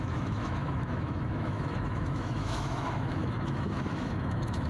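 Steady low rumble of a moving car heard from inside its cabin: engine and road noise.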